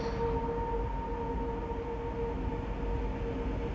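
Steady background drone: two held tones over a low rumble, unchanging, with no other events.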